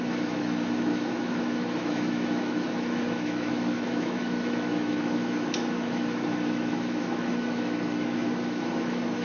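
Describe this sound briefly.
Metal lathe running steadily during a single-point threading pass, a constant hum with several fixed tones from the motor and gearing.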